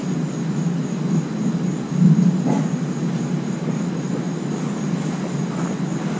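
Outdoor insect chirring, a faint high trill pulsing evenly, over a steady low background noise. There is a small click just after the start and a brief low bump about two seconds in.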